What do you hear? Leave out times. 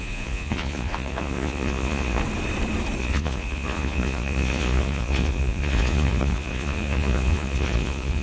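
Mountain bike descending a dirt and rock trail: tyres rolling and the bike rattling over bumps.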